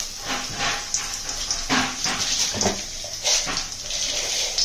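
Hot oil sizzling in a kadai as dried red chillies and tempering seeds fry for a tadka, with irregular sharp crackles and pops over a steady high hiss.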